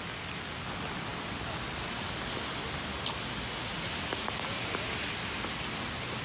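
Steady hiss of rain on a wet city street, with a low rumble underneath and a few sharp clicks about four and a half seconds in.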